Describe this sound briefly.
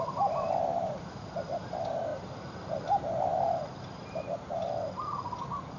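Spotted doves cooing: short low coos repeated over and over.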